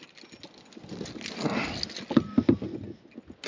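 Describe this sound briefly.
Small metal objects clinking and jangling amid rustling, in a few short irregular bouts.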